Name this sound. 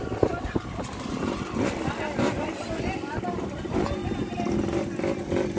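motorcycle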